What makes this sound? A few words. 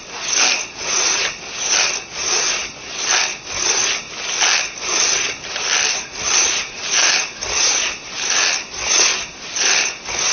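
hand saw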